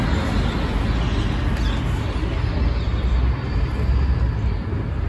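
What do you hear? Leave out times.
Steady low rumble of distant road traffic.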